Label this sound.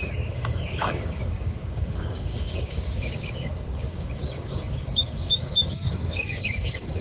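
bird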